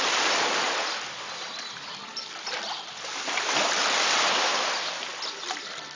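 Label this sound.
waves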